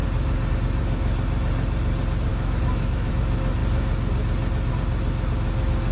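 Truck engine running at a steady speed: an even, low drone that does not change.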